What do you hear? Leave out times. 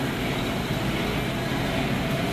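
Model train running on its elevated loop of track, a steady rolling rumble over a constant low hum.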